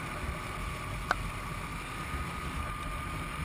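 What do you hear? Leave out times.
Go-kart engines running, a steady drone whose pitch drifts gently up and down.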